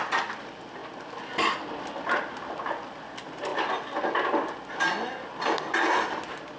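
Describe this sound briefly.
Beaten egg going into a hot cast-iron skillet of fried corn tortilla pieces.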